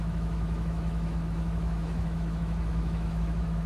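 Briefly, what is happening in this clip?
Engine of a small open passenger launch running steadily under way, a constant low hum.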